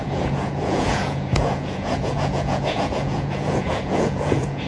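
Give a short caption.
A cloth scrubbing a sofa's upholstery with toothpaste in quick, repeated back-and-forth strokes.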